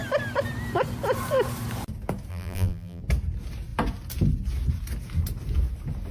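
A puppy yapping, about six short high barks in quick succession. After them come fainter scattered taps and knocks.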